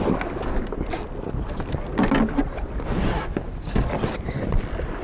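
Wind and water noise aboard a Tornado catamaran under sail, with a few short knocks from the boat's gear, the sharpest about four and a half seconds in.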